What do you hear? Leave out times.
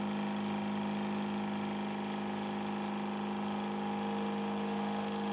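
Old milling machine driving a homemade two-insert APMT carbide end mill at 1450 RPM, taking a light 0.10 mm radial cut in cold-rolled steel.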